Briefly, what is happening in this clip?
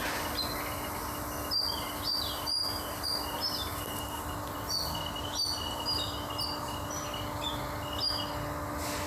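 Wild birds chirping.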